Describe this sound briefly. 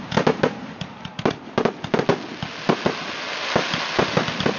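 A fireworks display with aerial shells bursting in quick, irregular succession.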